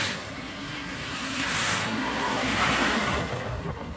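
Traffic on a busy city road: cars passing close by with tyre noise and engine hum, the loudest swelling up about three seconds in and then fading.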